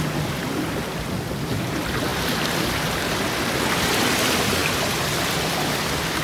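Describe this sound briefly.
Sea water washing against shore rocks.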